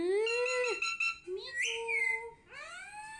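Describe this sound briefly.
Parakeet calling: a run of about seven short pitched calls, some jumping sharply up in pitch and dropping back, others arching up and down.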